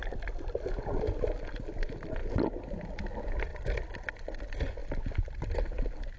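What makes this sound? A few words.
water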